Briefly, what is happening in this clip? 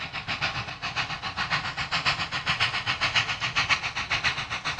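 Steam locomotive 5910, a New South Wales 59 class 2-8-2, working a passenger train past, its exhaust beating rapidly and evenly over a constant hiss of steam.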